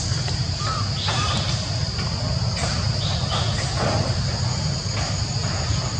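Several short, harsh animal calls over a steady high insect drone and a low steady rumble, with a sharp click just after the start.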